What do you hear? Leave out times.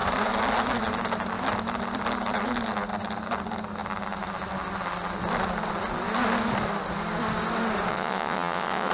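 Multirotor drone's 2212 920KV brushless motors and 9-inch propellers running in flight: a loud, steady hum whose pitch wanders up and down as the motors speed up and slow down, over a rushing noise of propeller wash and wind on the onboard microphone.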